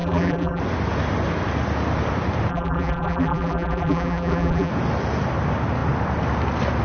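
Steady rushing noise of sea waves and wind at the shoreline.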